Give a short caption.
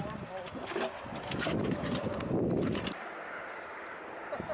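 A boiling geothermal mud pot bubbling.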